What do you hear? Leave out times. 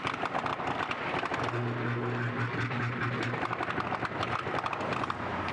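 A large building fire burning hard: a steady rushing noise thick with rapid crackling.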